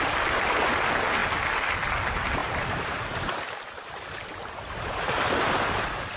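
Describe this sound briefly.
A loud, even rushing noise with no clear pitch.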